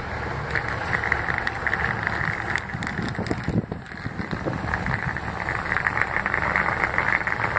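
Underfloor diesel engine of a Class 150 Sprinter diesel multiple unit idling at a station platform: a steady mechanical hum with a pulsing mid-pitched whine, dipping briefly about halfway through.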